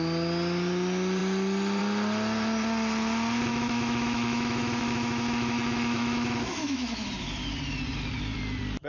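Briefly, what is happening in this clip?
Drag-race Camaro's engine idling.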